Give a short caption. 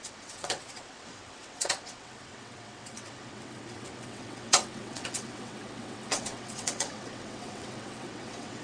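Irregular sharp metallic clicks and taps of a metal transfer tool against the latch needles of a double-bed knitting machine as stitches are moved by hand for cables.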